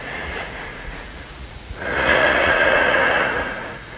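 A man's long audible exhale, a breathy rush of air starting about halfway through and lasting about a second and a half, after a quieter stretch of breathing.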